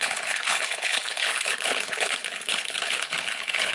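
Thin clear plastic packet crinkling continuously as hands handle it, a dense crackle of small clicks.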